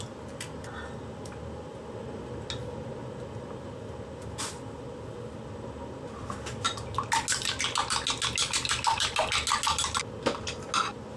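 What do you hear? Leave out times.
Eggs being beaten with a spatula in a glass measuring cup.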